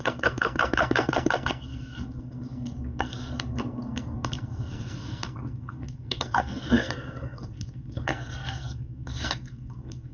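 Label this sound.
spoon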